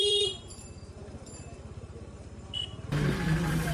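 A vehicle horn honks once, a single steady note lasting about half a second, during a motor-scooter ride through a busy street, followed by the low, quiet running of the ride. About three seconds in the sound switches to the louder bustle of a crowded shop.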